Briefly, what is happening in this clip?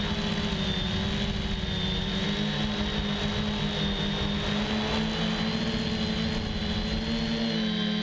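FPV quadcopter's electric motors and propellers whining, recorded on board, with a steady hum under a high whine whose pitch steps up and down with throttle changes.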